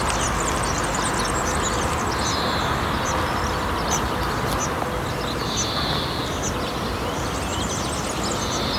Via Gentile da Fabriano, Fano PU, Italia - Paesaggio sonoro con treno
La registrazione è stata realizzata con un registratore digitale Tascam DR-5 posizionato sopra il muro di cinta del centro storico di Fano davanti alla Rocca Malatestiana
Marche, Italia, May 2022